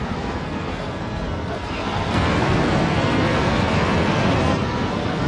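Ocean surf: a steady wash of breaking waves with wind noise on the microphone, growing louder about two seconds in.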